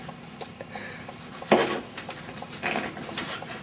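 Kitchen knives tapping and clicking on plastic cutting boards as bell peppers are sliced: scattered light clicks, with one louder short sound a little before two seconds in.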